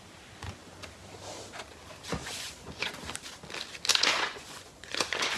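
Paper pages of a small notebook rustling as they are flipped through: a string of short rustles, the loudest about four and a half and again about five seconds in.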